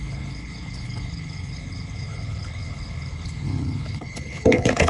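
Crickets trilling steadily at night, a continuous high tone. Near the end comes a short burst of sharp knocks and clatter, the loudest sound.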